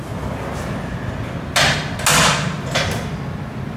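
Steel folding brackets of a wall-mounted fold-down table clacking as they are worked: two sharp metallic knocks close together near the middle, the second the loudest, then a lighter knock about a second later.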